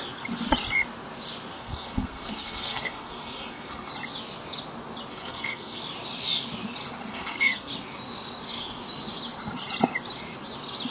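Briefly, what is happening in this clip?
Black-capped chickadees calling around the nest box.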